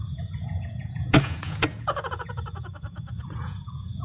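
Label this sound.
rifle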